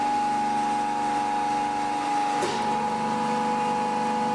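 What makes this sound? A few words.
hydraulic press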